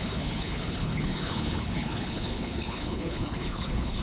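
Steady road traffic noise: a low rumble of vehicle engines.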